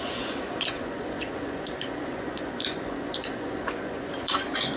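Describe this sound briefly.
Someone chewing a hard Chex Mix rye bread chip: faint, scattered crunching and crackling.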